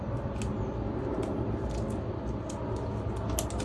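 Steady low background rumble with a few faint, sharp ticks.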